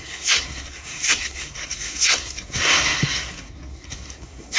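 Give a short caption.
Soapy microfiber car-sponge pieces torn apart by hand.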